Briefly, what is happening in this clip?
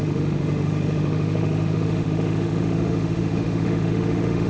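Motorcycle engine running while riding, heard from on the bike.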